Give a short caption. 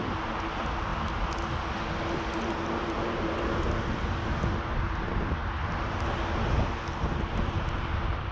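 Steady rush of wind over an action camera's microphone, mixed with the rolling noise of bicycle tyres on a paved trail, as the bike rides along at speed.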